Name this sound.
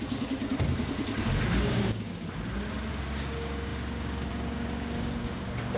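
car engine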